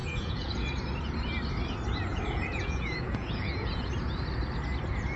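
Several songbirds singing at once, many short chirps and warbled phrases overlapping, over a steady low background rumble.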